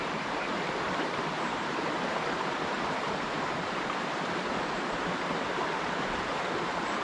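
A small creek flowing over a shallow riffle: a steady rush of running water.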